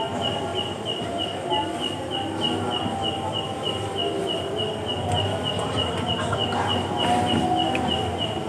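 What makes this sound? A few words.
cricket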